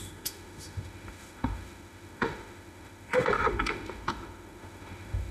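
Scattered knocks and clicks of a car armrest console and its plastic trim being handled, with a loud cluster of rattling knocks about three seconds in.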